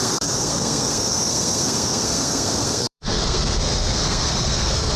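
Steady high buzzing chorus of Brood X periodical cicadas, with a noisy hiss under it. The sound cuts out briefly about two and a half seconds in, and after that a low wind rumble on the microphone is stronger.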